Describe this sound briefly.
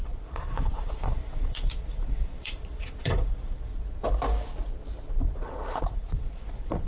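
Hands unsealing and opening a box of Immaculate Baseball trading cards.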